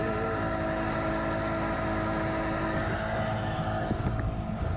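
Tiller-steered outboard motor running steadily at cruising speed, pushing a small skiff along, its engine tone holding level.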